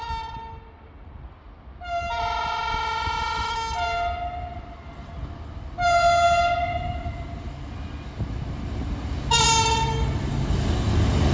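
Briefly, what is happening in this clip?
Locomotive horn sounding several blasts of a multi-tone chord.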